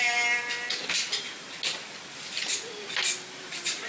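A young child's high-pitched, drawn-out vocal squeal lasting about a second. It is followed by a few sharp clacks of wooden toy train pieces being handled.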